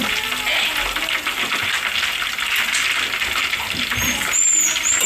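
Hot oil sizzling and crackling as breaded chicken pieces deep-fry in a pot, with a few short high-pitched chirps about four to five seconds in.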